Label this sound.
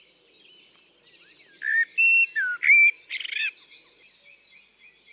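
songbird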